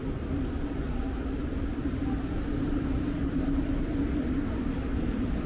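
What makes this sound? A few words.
rumble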